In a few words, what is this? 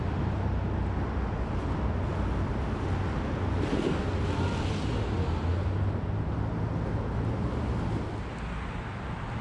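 traffic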